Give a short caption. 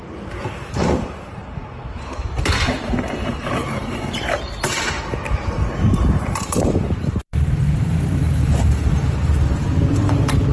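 Stunt scooter wheels rolling on concrete, with scattered sharp clacks and knocks.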